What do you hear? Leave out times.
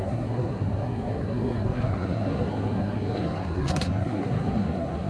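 Whale-watching boat's engine running steadily, a low rumble heard from on deck.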